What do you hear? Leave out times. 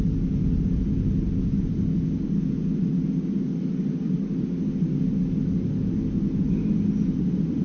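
A steady low mechanical drone with a constant hum in it.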